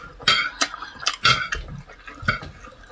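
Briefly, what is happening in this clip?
Close-miked chewing of a mouthful of rice and chicken in sauce, with scattered sharp clicks and smacks from the mouth and a metal spoon scooping on a plate.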